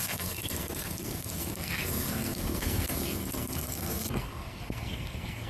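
Pork slabs sizzling over a charcoal grill: a faint hiss with scattered small crackles and one sharper pop. It cuts off abruptly about four seconds in, leaving a faint low rumble.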